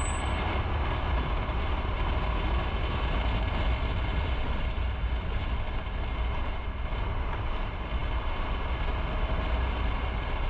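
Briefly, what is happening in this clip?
Motorcycle on the move, with steady engine and road noise.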